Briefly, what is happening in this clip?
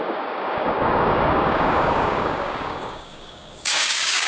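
Solid-fuel model rocket motor (an F27) burning on an RC plane in flight.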